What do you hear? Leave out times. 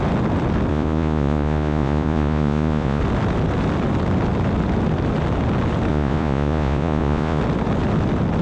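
Ultralight trike in cruising flight: a steady drone from its rear-mounted pusher engine and propeller, mixed with heavy wind rush on a wing-mounted microphone, unchanging throughout.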